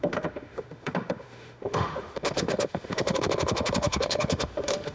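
Hand ratchet turning a bolt: a few separate clicks at first, then from about two seconds in a quick, even run of ratchet clicks, roughly ten a second, that stops shortly before the end.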